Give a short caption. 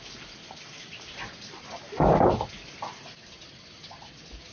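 Wooden planks knocking and clattering as they are set down.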